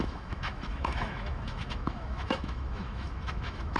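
Tennis ball struck by rackets in a rally: a serve at the start, then three more sharp pops of ball on strings, spaced roughly a second to a second and a half apart.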